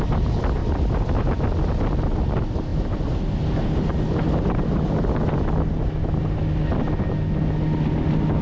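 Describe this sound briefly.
Motorboat engine running at a steady pitch under heavy wind buffeting the microphone.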